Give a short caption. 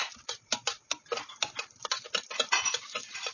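Metal tongs clicking and scraping against a ridged grill pan as wrapped kebab sandwich triangles are turned and lifted, many quick irregular clicks over a steady sizzle from the pan.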